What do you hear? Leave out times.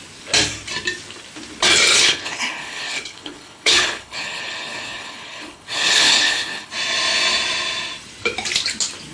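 Underwater bubbling and splashing in a bathtub as a man exhales with his face below the surface, in several short loud bursts.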